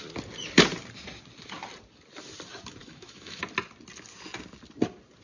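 Handling noise as a large toy truck is worked out of its cardboard box: packing rustling and scattered light knocks, with a sharp knock about a second in and another near the end.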